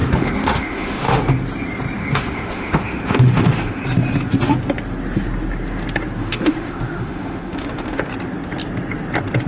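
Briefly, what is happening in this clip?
Scattered clicks, knocks and rattles of a refrigerator's plastic evaporator duct cover being handled and pressed into place, over a low steady hum.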